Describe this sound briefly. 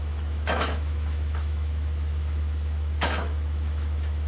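Pool balls clacking against one another and the wooden triangle rack as they are gathered and racked.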